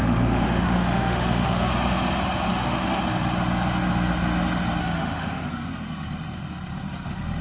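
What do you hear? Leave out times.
JCB backhoe loader's diesel engine working under load as the front bucket pushes soil.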